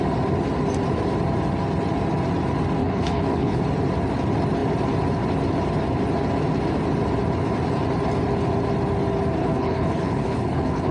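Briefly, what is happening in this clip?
Steady driving noise of a vehicle cruising on a concrete highway: engine and tyre drone with a humming tone that slowly falls in pitch.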